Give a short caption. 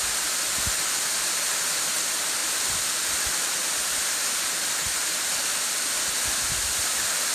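Waterfall pouring down a rock face and splashing into a pool: a steady hiss of falling water. A few short, low buffets of wind on the microphone break in now and then.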